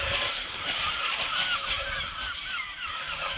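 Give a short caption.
Gulls calling over and over, a busy chatter of short wavering cries.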